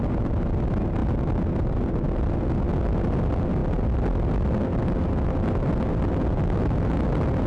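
Bajaj Pulsar 200NS single-cylinder engine running at a steady cruising speed, its faint even note buried under loud, constant wind buffeting on the microphone.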